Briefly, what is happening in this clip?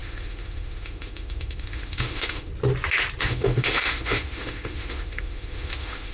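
Crunchy slime with beads being stretched, pulled and squeezed by hand, giving clusters of crackles and pops. The crackling comes in three spells.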